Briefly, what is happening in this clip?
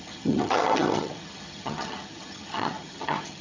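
A cooking utensil scraping and tapping against a pan while rice is stirred on the stove: a string of short scrapes.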